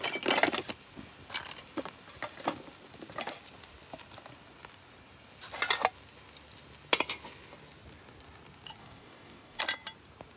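Irregular metal clicks and scrapes of a cooking utensil against a charcoal grill's wire grate as a steak is lifted off, busiest at the start, with one louder clink near the end.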